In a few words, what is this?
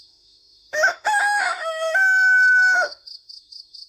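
rooster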